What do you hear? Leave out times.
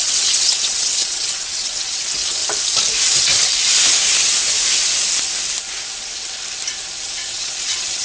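Tomato wedges sizzling in hot oil in a pan over high heat: a steady frying hiss that swells louder in places.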